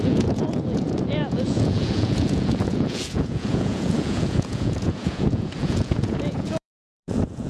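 Strong blizzard wind gusting over the microphone: a loud, dense buffeting that swells and eases and drowns out other sound. It cuts out for about half a second near the end.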